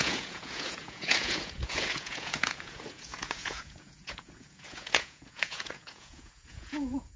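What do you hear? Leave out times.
Dry fallen oil palm fronds and undergrowth crackling and rustling under footsteps and handling.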